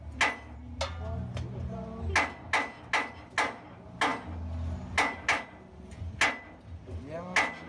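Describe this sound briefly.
Hammer striking the exhaust pipe under a BMW 320i, knocking at it during a resonator delete: about fifteen sharp metallic blows at an uneven pace, some in quick pairs, each with a short ring.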